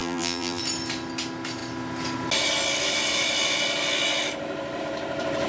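Metal motorcycle brake shoes clinking as they are handled from a pile, over a steady hum, then from about two and a half seconds in a hand file rasping against a metal brake shoe, loudest for the first two seconds of filing.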